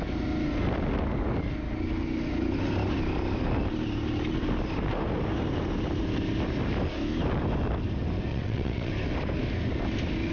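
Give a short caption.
Aprilia adventure motorcycle's engine running under way on a dirt trail.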